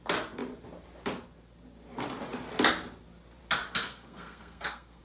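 Scattered knocks, rustles and shuffles of a person moving about a small room and handling things, about half a dozen separate noises, the loudest a little past the middle.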